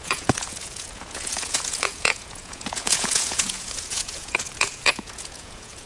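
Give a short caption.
Hammer striking rock in four quick pairs of sharp, ringing chinks. Between the pairs comes scraping and crumbling as moss, soil and grit are worked loose from the rock face.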